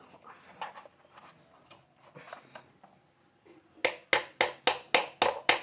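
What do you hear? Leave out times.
Dry pressure-washer pump clacking as its shaft is turned by hand, stiff because its oil has leaked out. A few faint clicks come first.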